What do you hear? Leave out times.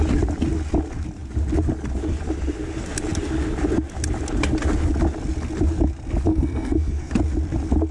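Mountain bike rolling fast down a rocky dirt trail: tyres crunching over dirt and stones and the bike rattling with many sharp knocks over rocks, with heavy wind buffeting on the microphone.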